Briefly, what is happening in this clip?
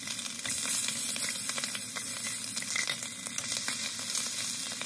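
Slices of Spam sizzling and crackling steadily in a nonstick frying pan, with occasional sharp clicks as wooden chopsticks turn them over.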